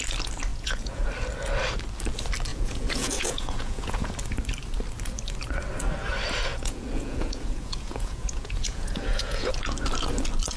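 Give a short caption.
Close-miked crunching and chewing of spicy whole shrimp, shell and all, with shells crackling as they are pulled apart by hand. The crackles come thick and irregular throughout.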